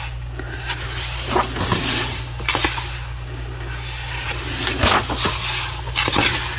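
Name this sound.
book pages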